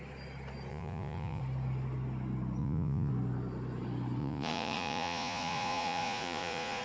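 Engine drone growing steadily louder over about five seconds, then an abrupt change to a steadier hum with several held tones.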